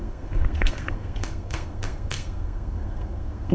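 Tarot cards being handled by hand on a table: a run of about ten light, sharp clicks and taps over two seconds or so, as cards and the deck are touched by long fingernails.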